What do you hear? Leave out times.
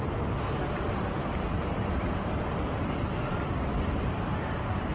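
Steady outdoor background rumble with a low hum and no distinct events.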